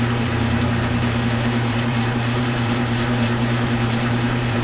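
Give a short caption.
Bluerock Model 945 electric wire stripping machine running, its 3 HP motor driving the belts, gears and cutter rollers with a steady hum.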